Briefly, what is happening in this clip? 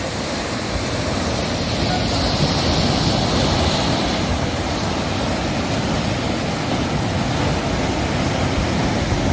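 Sea surf breaking and washing over rocks, a steady rush, with wind buffeting the microphone.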